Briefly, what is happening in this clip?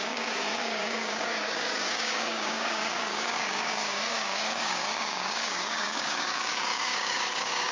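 2002 Ford F-350's 7.3-litre Powerstroke turbo-diesel V8 running flat out under heavy load as the pickup drags a weight-transfer pulling sled. The engine note is steady and loud, its pitch wavering slightly.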